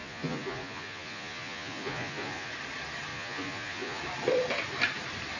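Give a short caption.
Onion-tomato masala frying in oil in an aluminium kadhai: a steady sizzling hiss.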